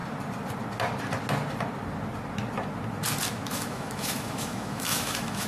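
Two sharp clicks of small plastic items set down on a tabletop, then the crinkling of a plastic packaging bag being handled and pressed flat.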